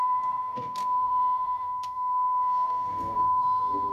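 2006 Dodge Charger's dashboard warning chime holding one steady high tone: the driver's door is open with the ignition on. A couple of faint clicks sound against it.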